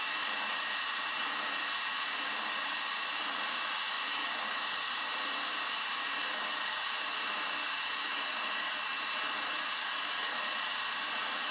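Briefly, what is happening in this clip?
Grizzly G0704 benchtop milling machine running its spindle steadily with a steady high whine, while a 1/16-inch drill bit side-cuts a small part a little at a time.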